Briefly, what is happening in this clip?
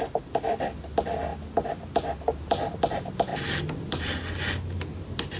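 Chalk writing on a blackboard: quick taps and scratchy strokes of the chalk, coming in irregular runs with short pauses between letters.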